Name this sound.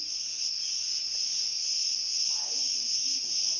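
insects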